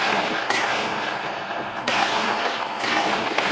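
Gunfire from live ammunition: several sharp shots at uneven intervals, each trailing off in a long echo.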